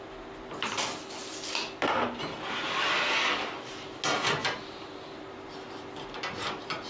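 A thin steel strip and a metal speed square handled on a wooden workbench: metallic rattling, a sharp clank about two seconds in followed by a scraping slide, another clank a couple of seconds later, and lighter taps near the end, over a faint steady hum.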